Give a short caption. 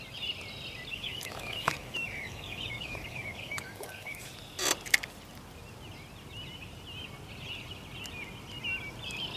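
Many birds chattering and calling in a steady chorus of short, irregular chirps.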